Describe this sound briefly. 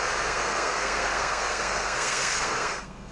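Steady rushing background noise.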